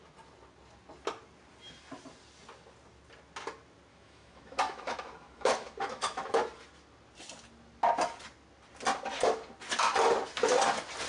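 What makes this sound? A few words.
tool handling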